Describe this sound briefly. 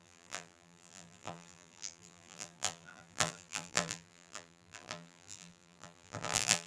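Thin dry wooden kindling sticks clicking and clattering as they are laid one by one onto a small fire in a brick forge hearth, with the burning wood crackling. Irregular light clicks throughout.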